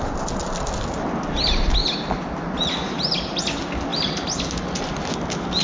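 A small bird calling repeatedly: about eight short, high chirps that each rise and fall, over faint outdoor background noise, with a brief low rumble about one and a half seconds in.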